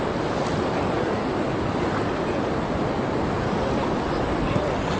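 Steady wash of gentle surf and wind at the water's edge, an even hiss with no distinct splashes or knocks.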